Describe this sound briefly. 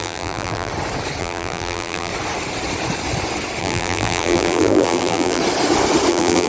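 Surf breaking and washing up on a sandy beach, with wind buffeting the microphone.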